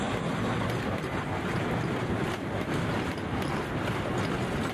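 Open cars of a narrow-gauge train rolling past close by, the steel wheels running on the rails with scattered clicks over the rail joints.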